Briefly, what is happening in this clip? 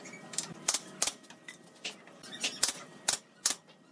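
Pneumatic nail gun firing nails into pallet-wood slats: a series of about eight sharp shots at irregular intervals.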